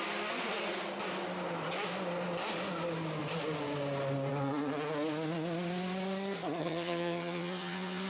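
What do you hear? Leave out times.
Rally car engines revving hard as cars pass one after another, the pitch climbing through each gear, breaking at the shifts and dropping when the driver lifts and brakes.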